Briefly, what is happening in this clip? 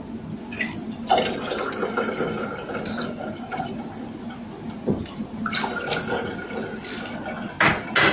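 Lemonade being ladled and strained through a cheesecloth into a glass jug: liquid splashing and trickling.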